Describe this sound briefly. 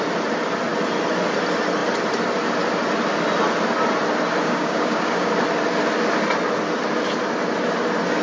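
Heavy diesel engines of a tracked road paver and a tipper truck running steadily: an even drone with several held tones, broken only by a few light knocks.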